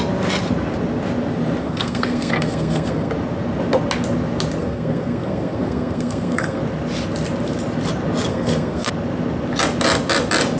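Hands applying a PEI sheet to a glass 3D-printer bed and trimming it with a utility knife: rubbing and scraping with scattered light taps, and a quick run of sharp scrapes about nine and a half seconds in, over a steady low hum.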